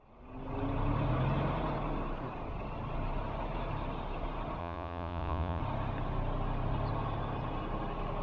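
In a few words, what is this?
vehicle engine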